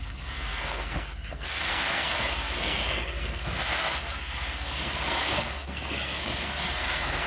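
Dry paddy rice and plastic tarpaulin rustling and hissing as a filled rice sack is handled and grain is raked, in several louder swells about two, four and five and a half seconds in.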